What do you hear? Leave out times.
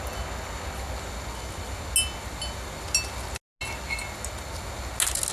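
Light clinks of a metal lighter body and its wire hangers knocking against a glass jar, each with a short bright ring.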